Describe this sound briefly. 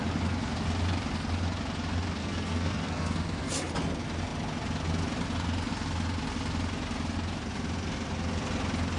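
Engine of a small Brookville industrial locomotive running steadily with a low hum.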